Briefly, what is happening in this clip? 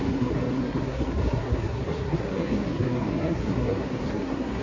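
Indistinct talking in a room over a steady low hum of background room noise.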